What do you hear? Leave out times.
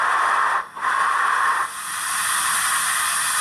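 Sound decoder of a model DR class 93 steam tank locomotive.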